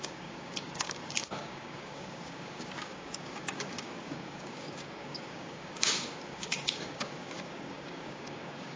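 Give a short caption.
Plastic cable ties and ink tubes being handled inside an HP OfficeJet 6000 printer: a few short bursts of clicking and rattling.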